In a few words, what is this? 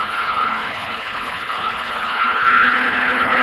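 model airplane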